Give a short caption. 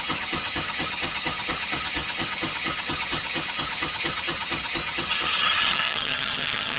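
Single-cylinder brass model steam engine running on compressed air: a fast, even chuff of exhaust puffs with steady hiss, starting suddenly as the air is turned on.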